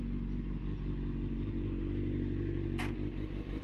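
2000 Suzuki GSX-R 750's inline-four engine idling steadily, its note rising slightly for a moment about two seconds in. A single sharp click about three seconds in.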